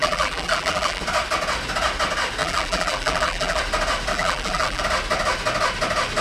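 VW Caddy diesel engine being cranked over by the starter motor, an even rhythmic churn of about four beats a second held for around seven seconds. It cranks without catching: a hard-starting engine that will not fire.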